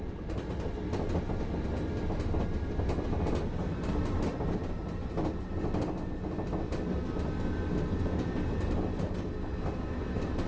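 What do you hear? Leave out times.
Running noise heard inside the car of a Bombardier rubber-tyred automated metro train under way.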